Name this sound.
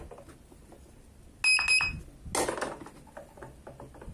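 toy scanner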